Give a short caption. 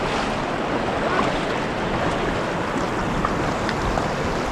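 Fast-flowing river rushing steadily, with a few faint clicks over it.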